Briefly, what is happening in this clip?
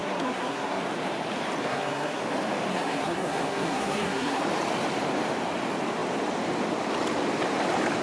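Steady wash of sea water splashing and running around an inflatable kayak's hull, with surf breaking on a reef behind it.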